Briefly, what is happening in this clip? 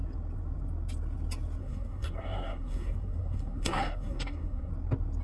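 A person eating fish soup and wheat swallow by hand: chewing and mouth noises with scattered sharp clicks, over a steady low hum.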